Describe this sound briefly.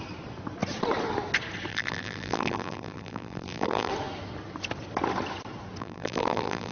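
A long tennis rally.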